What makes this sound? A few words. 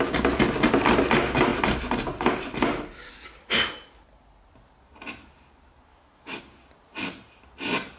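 router plane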